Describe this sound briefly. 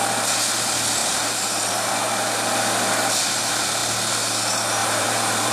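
Plasser 09-32 CSM continuous tamping machine at work.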